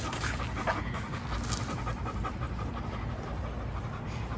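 Chow chow panting steadily.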